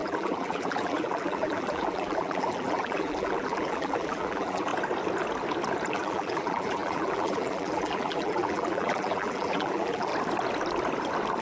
everything is frozen: cracking, moaning trees in wind, little river in the valley